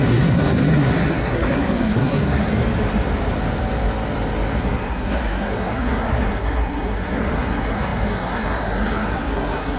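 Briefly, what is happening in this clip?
KVB Stadtbahn light-rail train pulling away from the platform and running past on the rails.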